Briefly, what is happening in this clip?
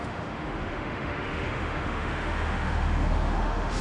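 A car passing by on a nearby road.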